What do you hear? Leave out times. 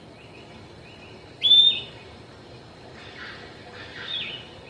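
A male canary singing.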